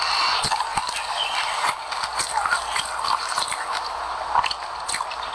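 Close-miked crunching of a mouthful of sesame seeds mixed with passion fruit and yogurt being chewed: a fast, uneven run of tiny crackles and clicks.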